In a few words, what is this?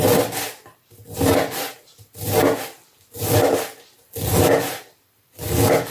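knife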